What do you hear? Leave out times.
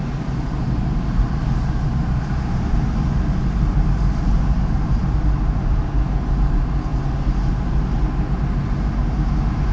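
Car driving on city streets.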